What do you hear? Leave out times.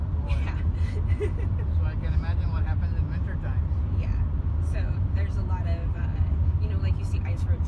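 Steady low rumble of engine and tyre noise heard from inside a vehicle cabin at highway speed, with quiet talking over it.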